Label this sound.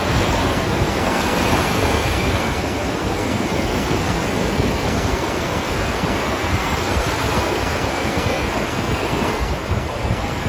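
ocean waves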